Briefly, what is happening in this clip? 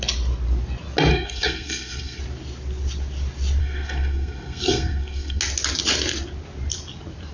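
A person chewing and eating close to the microphone: crunching raw papaya leaves and mouthfuls of rice, with smacking mouth sounds and a few sharp clicks from the spoon.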